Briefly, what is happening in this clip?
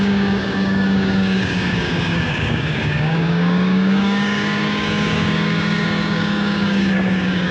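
Snowmobile engine running at speed on a trail.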